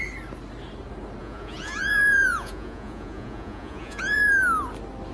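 A young kitten meowing in thin, high-pitched cries: a short one at the very start, then two longer ones that rise and fall in pitch, about two seconds apart.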